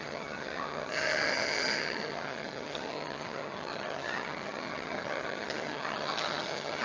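A buzzer sounds once, about half a second in, for a little over a second, over steady crowd chatter and background voices.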